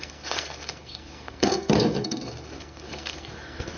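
Kitchen knife scraping and sawing at the packing tape and cardboard of a box, too dull to cut through easily, with a louder metallic clatter about one and a half seconds in.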